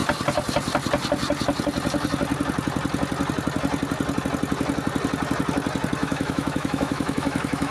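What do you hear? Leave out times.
Diesel engine running steadily, driving a large circular saw blade that rips through a waru log.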